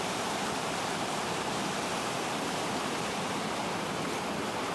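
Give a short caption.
Whitewater river rapid: loud, steady rushing of water pouring through the rapid.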